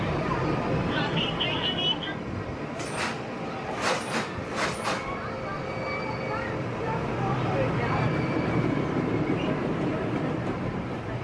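Roller coaster train rumbling along its track, with a few short sharp bursts about three and a half to four and a half seconds in.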